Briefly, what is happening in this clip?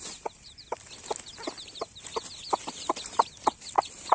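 Mother hen clucking in quick short calls while her young chicks peep in high little chirps.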